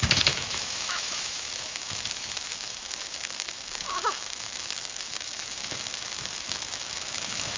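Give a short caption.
Nylon tent fabric rustling and crinkling as a snow-covered tent is taken down, under a steady hiss.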